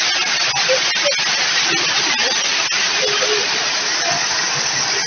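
Peterhof's Pyramid Fountain: its tall water jet and the water falling over its stepped cascades make a steady, even hiss of spray.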